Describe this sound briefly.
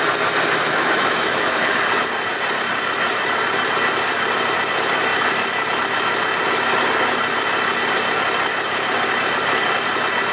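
1980 Suzuki RM125's single-cylinder two-stroke engine running on the stand, with a loud silencer and a somewhat noisy top end.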